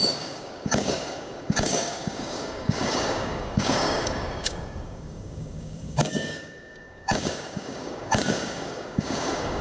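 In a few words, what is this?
gunshot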